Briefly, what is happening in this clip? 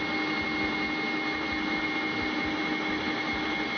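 Electric meat grinder running steadily as it pushes minced pork and beef through a sausage-stuffing horn into casing: a loud, even motor whine that holds the same pitch throughout.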